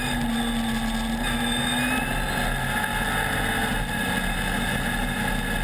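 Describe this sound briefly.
Off-road race buggy's engine running hard at speed, loud and steady, its pitch rising and dipping as the speed changes.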